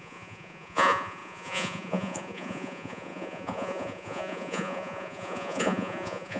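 A single sharp knock of metal cookware against an aluminium cooking pot a little over half a second in, followed by faint clinks and scrapes of pan against pot as caramel is poured into the milk.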